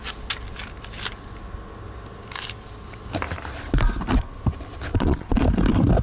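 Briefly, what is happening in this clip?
Metal clinking, scraping and rattling of a wheel wrench, socket and extension bar being worked on a car's wheel bolts as they are unscrewed.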